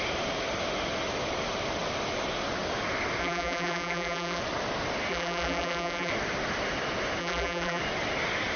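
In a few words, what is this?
hair dryer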